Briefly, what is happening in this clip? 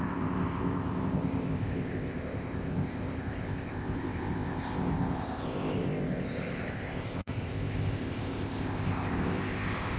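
City road traffic: car engines and tyres making a steady low rumble.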